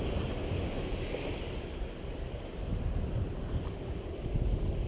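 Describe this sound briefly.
Wind buffeting the microphone over surf breaking and washing against the rocks of a breakwater, a steady rushing noise that swells and eases.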